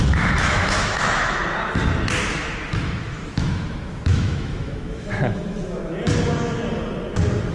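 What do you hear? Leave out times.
A volleyball being hit and played again and again, a dozen or more sharp smacks and bounces, each echoing in a large gym hall.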